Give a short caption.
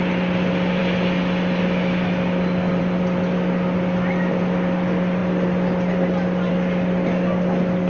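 Steady low hum with a fainter higher tone over an even hiss, unchanging throughout; no hoofbeats or other distinct sounds stand out.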